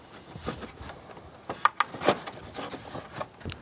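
Plastic air filter housing being worked into place among engine-bay parts: light rubbing and knocking, with a few sharp clicks from a little before the middle onward.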